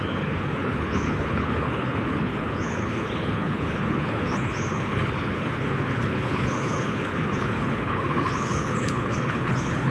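A steady rushing noise with short high chirps scattered through it, coming more often in the second half.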